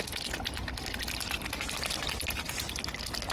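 Mute swan and cygnets feeding on seeds at the water's edge, their bills dabbling and snapping in shallow water: a rapid, irregular run of small clicks.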